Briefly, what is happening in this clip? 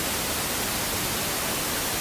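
Bench belt sander running with a steel knife blank, cut from a lawnmower blade, held against the belt: a steady, even grinding hiss.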